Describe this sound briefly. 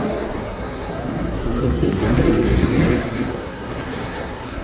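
Sea waves breaking and washing up over a pebble beach, the surf swelling and falling in several long surges.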